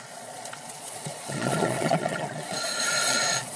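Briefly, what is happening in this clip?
Scuba diver breathing through a regulator underwater.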